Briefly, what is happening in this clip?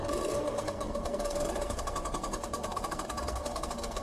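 Aprilia motorcycle engine running as the bike pulls away and rides slowly, its revs rising and falling several times.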